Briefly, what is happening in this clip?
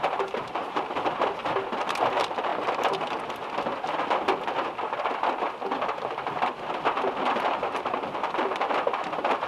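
Heavy rain falling on a small car's metal roof, heard from inside the cabin as a dense, steady patter with many single drops ticking out above it.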